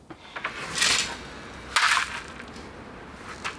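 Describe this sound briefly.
Woodworking on oak lumber: a few sharp knocks of wood on wood.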